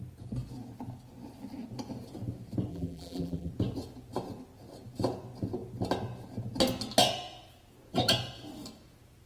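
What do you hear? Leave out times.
Metal and glass parts of an old Coleman lantern being handled: irregular light clinks, taps and rubbing.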